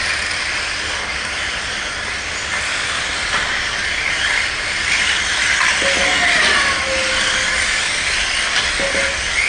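Several Kyosho Mini-Z electric RC cars racing, their small motors whining up and down as they accelerate and brake through the corners, over a steady hiss. A couple of sharp clicks, the louder near the end, as a car knocks the track barrier.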